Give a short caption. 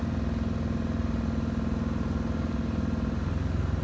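A steady low mechanical drone, like an idling engine, holding an even level throughout.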